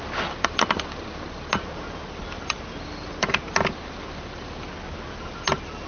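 A series of about ten short, sharp clicks at irregular intervals, some in quick runs of two or three; the loudest come about one and a half seconds in and near the end.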